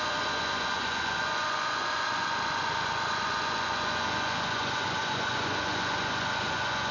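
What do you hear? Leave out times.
On-board sound of a Hurricane 550 radio-controlled helicopter in flight: a steady, loud whine of several held tones from the motor and rotor drive over a constant rushing noise.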